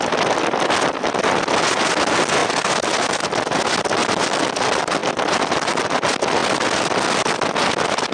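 Wind blowing steadily across the microphone, with many quick gusts flickering through a constant rushing noise.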